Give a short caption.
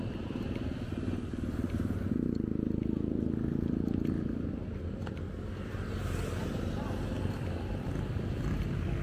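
Roadside traffic: motorcycles and other light vehicles passing one after another, each engine swelling and fading as it goes by, over a steady low road rumble.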